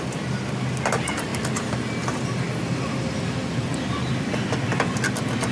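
Small clicks and taps from handling a phone and small repair tools, with a cluster of clicks about a second in and another near the end, over a low steady hum.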